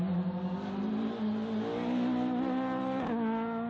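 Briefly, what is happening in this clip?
Race touring car's engine driven hard.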